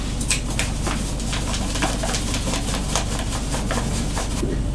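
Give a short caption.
Flour poured from a crinkling paper bag into a stainless steel mixing bowl.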